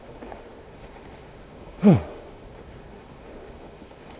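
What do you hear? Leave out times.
Mountain bike rolling along a dirt singletrack through brush, with tyre and trail noise and a few sharp clicks and rattles.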